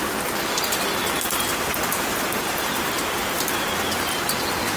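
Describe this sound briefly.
Wood fire crackling in the firebox of a metal stove: a steady hiss with scattered small pops and snaps.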